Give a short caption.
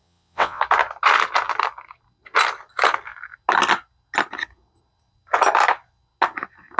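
Clear plastic small-parts organizer trays being handled, opened and shut, making a run of irregular plastic clacks and rattles.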